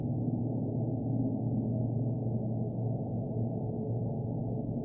Donut No., St. Louis, Missouri, USA - Donut No. 3
Geophone recording from Donut No. 3 by Fletcher Benton at Laumeier Sculpture Park captures heavy freeway traffic nearby.